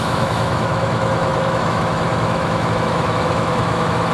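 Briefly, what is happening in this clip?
Idling fire truck engines make a steady hum while a siren is blipped in short whoops that rise and fall, in clusters of two to five, several times over. A few brief air hisses, the sound of air brakes, cut in now and then.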